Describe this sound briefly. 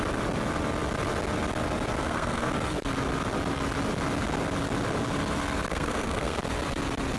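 Motorcycle engine running under a loud, steady rush of wind noise.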